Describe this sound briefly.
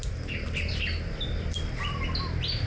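Small birds chirping and twittering all around.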